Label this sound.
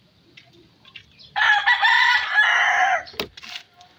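rooster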